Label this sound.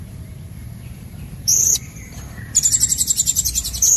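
hanging parrot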